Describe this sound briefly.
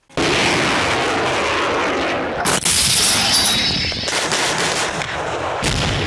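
Artillery guns and rocket launchers firing.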